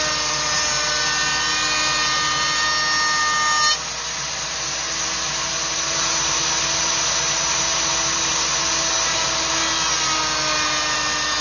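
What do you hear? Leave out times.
Table-mounted router running with a chamfer bit.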